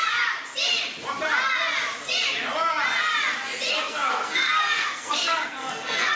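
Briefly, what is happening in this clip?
A crowd of children shouting together, many high voices overlapping without a break.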